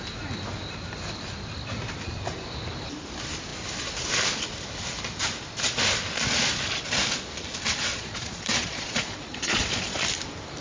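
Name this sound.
scraping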